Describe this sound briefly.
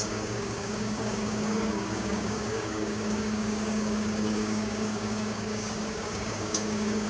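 Mason bees buzzing in flight, a low hum that comes and goes and shifts a little in pitch as bees fly in and out.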